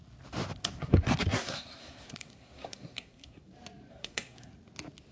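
Hands working at a plastic toy capsule and its clear plastic wrapping: a spell of rustling and knocking about a second in, then scattered sharp plastic clicks.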